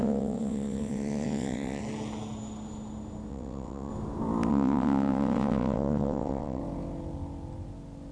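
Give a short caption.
The electric motors and propellers of an FPV multirotor drone whine, their pitch sliding up and down as the throttle changes.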